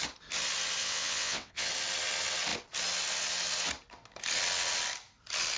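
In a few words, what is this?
power ratchet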